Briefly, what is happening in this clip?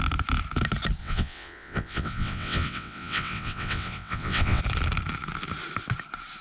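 Close, irregular scraping, rubbing and crunching: a person shifting and crawling on packed snow inside a small snow shelter, with the camera handled against his clothing.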